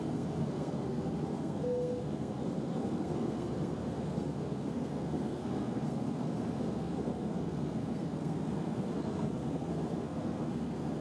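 Steady cabin noise of an Airbus A319 in flight, heard inside the cabin from a seat over the wing: an even, low rush of airflow and engine drone.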